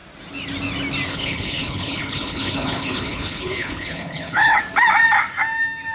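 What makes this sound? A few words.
rooster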